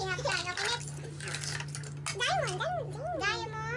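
A young girl's high voice, wordless and rising and falling in pitch, with light clicks and clatter of small plastic toys being handled on a tabletop in between.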